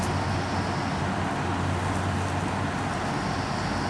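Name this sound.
ambient noise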